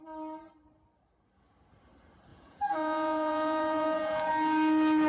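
Electric locomotive horn on a fast passenger train: one blast fades out about half a second in, then a loud, long blast starts about two and a half seconds in. Its pitch drops as the locomotive passes close by, and the rushing rattle of the coaches takes over right at the end.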